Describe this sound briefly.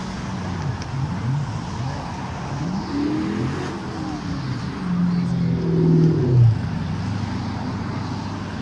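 Engines running with pitch that rises and falls as they rev and pass. The loudest one holds a steady note.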